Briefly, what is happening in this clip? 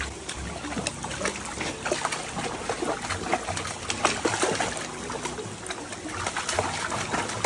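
Shallow stream trickling over rocks, with many short irregular splashes as a golden retriever puppy wades through the water.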